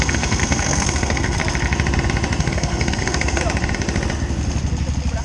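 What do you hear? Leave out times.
Motorcycle engines running, heard from the camera rider's own bike, with the engine note rising and falling as the throttle changes; a small Mobylette moped engine runs alongside.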